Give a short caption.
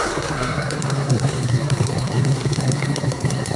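Fire burning.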